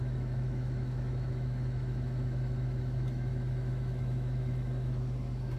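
Combine harvester running steadily, heard from inside the cab as a loud, even drone with a strong low hum while its unloading auger empties grain into a cart.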